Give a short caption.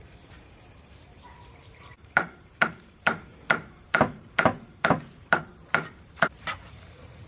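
Knife chopping food on a cutting board.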